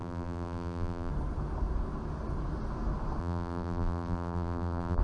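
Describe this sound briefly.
Car driving along a road, heard from inside the cabin: steady low rumble of engine and tyres that slowly grows louder.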